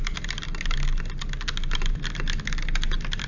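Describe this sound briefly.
Continuous typing on a KBD8X MKII mechanical keyboard with a polycarbonate top case and aluminum bottom case, brass full plate, stock Gateron Yellow linear switches and GMK keycaps: a rapid, unbroken run of keystrokes. A steady low hum sits underneath.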